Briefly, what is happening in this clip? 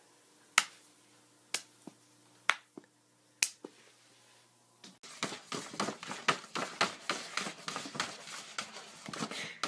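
Sharp snaps in a small room.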